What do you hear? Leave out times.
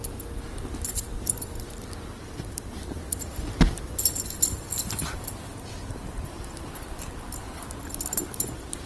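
Footfalls and scuffs in snow and a soccer ball being kicked about.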